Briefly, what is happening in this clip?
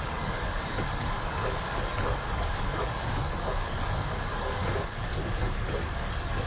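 Steady rumble of a Russian passenger train running on the track, heard from inside a compartment sleeping car, with faint knocks of the wheels.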